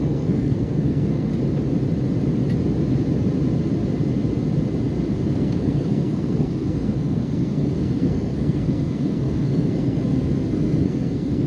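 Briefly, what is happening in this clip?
Steady jet-engine drone and rushing airflow heard inside an airliner's cabin as it climbs after takeoff.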